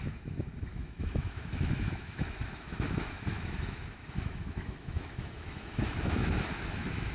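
Small waves washing up on a pebble beach, one swelling in louder about six seconds in, with wind buffeting the microphone throughout.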